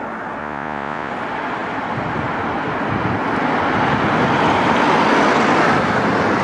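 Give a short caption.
Boeing 737-800's twin CFM56-7B turbofans at take-off power.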